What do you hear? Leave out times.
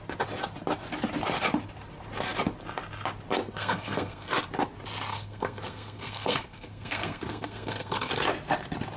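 Cardboard ration box being torn open by hand: irregular tearing and scraping of card with sharp snaps.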